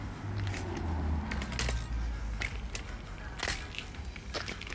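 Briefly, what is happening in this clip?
Crutches and footsteps on a hard path.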